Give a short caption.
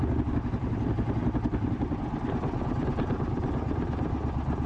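Small engine running steadily at a constant speed.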